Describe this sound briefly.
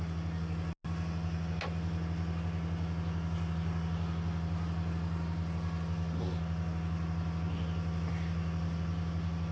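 A small fishing boat's engine running steadily at an even speed, a low drone with a fine rapid pulse, while the boat motors between fish cages.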